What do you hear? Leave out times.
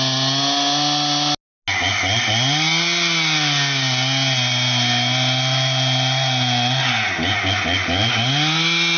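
Husqvarna 61 two-stroke chainsaw at full throttle ripping a log lengthwise into planks.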